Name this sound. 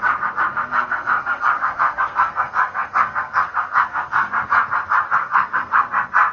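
model train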